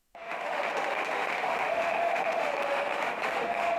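After a moment of silence, loud steady applause sets in about a third of a second in: dense, even clapping with a faint steady tone underneath.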